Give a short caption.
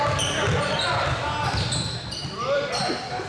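Basketball bouncing on a hardwood gym court during play, amid overlapping shouts and chatter from players and spectators, echoing in a large hall.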